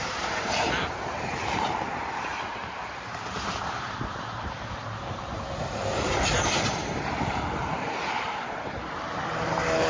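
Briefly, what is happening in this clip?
Highway traffic: trucks and cars passing by on the interstate, each pass swelling and fading, about five loud passes in all.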